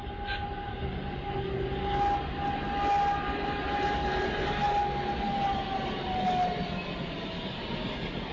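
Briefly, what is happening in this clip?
Diesel locomotives running past on the track, heavy engine and wheel noise in three separate passes that cut in abruptly.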